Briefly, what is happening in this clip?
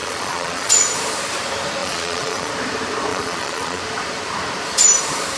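Sir William Prescott triple-expansion steam pumping engine running: a steady mechanical churning and hum from its moving rods and rams.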